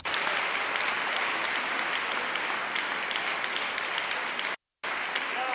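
Recorded audience applause from a choir concert in a hall, played back at a lowered level. The playback cuts out for a moment shortly before the end and resumes, and a man's voice begins faintly over the clapping near the end.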